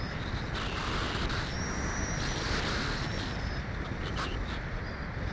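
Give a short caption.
Wind rushing over the microphone of a keychain camera carried aboard a Cularis RC glider in flight.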